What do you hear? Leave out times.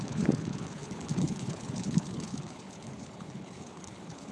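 Riding noise of a bicycle picked up by a bike-mounted phone.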